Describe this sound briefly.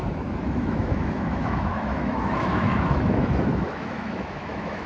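A pack of Crown Victoria race cars running laps of an oval, their V8 engines mixing into a steady drone with engine notes rising and falling as cars pass, and some wind buffeting the microphone.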